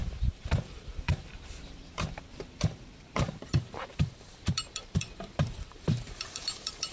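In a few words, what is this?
tamping stake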